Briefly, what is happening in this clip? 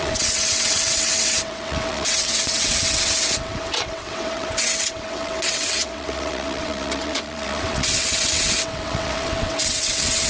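Wire-feed welder tack-welding steel hooks to a steel rack.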